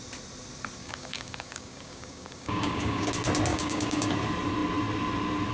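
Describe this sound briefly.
Light clicks and taps of packaging being handled.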